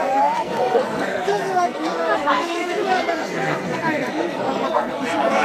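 A large crowd of spectators chattering, many voices talking over one another at a steady level.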